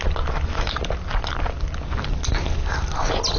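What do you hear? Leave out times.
Close-miked eating: a person chewing and biting chicken in thick curry gravy, eaten by hand, with a constant run of wet mouth smacks and small clicks.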